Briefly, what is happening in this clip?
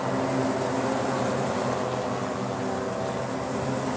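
A pack of Rotax Micro Max 125 cc two-stroke kart engines racing past at full throttle, many engines droning at once at slightly different pitches.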